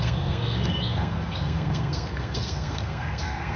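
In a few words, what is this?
rooster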